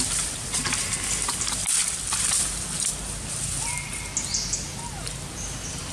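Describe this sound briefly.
Outdoor ambience of scattered dry-leaf crackles and rustles.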